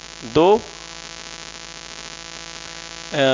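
Steady electrical mains hum with many even overtones. A man's voice speaks one short word about half a second in and starts another near the end.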